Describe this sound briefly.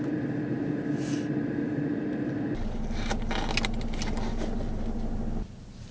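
Steady motor hum with a fixed low whine, heard inside a car cabin.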